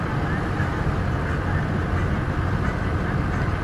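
Steady engine and road noise heard inside a moving car's cabin, an even low rumble with no sudden events.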